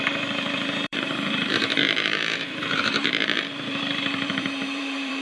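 Electric hand mixer running steadily with a constant motor hum, its beaters whisking egg yolks into whipped egg whites and sugar. It breaks off for an instant about a second in, and winds down with a falling pitch as it is switched off at the end.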